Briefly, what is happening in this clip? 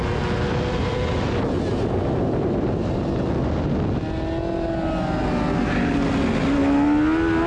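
Honda CBR600's inline-four engine at racing revs, its pitch repeatedly falling as the bike slows and climbing back up under hard acceleration.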